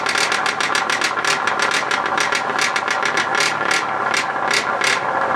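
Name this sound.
truck engine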